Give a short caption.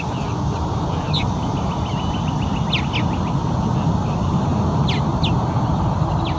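Assorted wild birds calling.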